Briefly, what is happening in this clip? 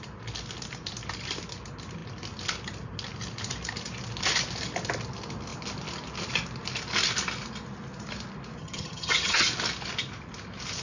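Toy train packaging being crinkled and pulled off by hand.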